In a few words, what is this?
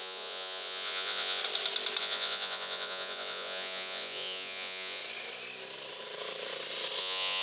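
motorcycle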